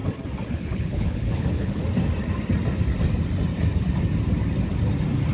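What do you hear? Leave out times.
Container freight wagons rolling past at close range: a steady rumble of steel wheels on the rails, with scattered sharp clacks.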